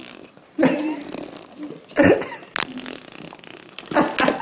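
Baby blowing raspberries, buzzing his lips in short, sudden bursts: one about a second in, two more a little past the middle, and a quick string of them near the end.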